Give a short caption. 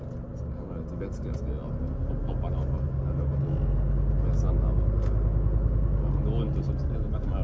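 Rail-replacement bus engine and road noise heard from inside the passenger cabin.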